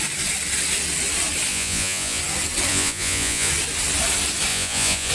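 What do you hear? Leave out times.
Marinated beef slices frying in hot oil in a wok, a steady sizzle.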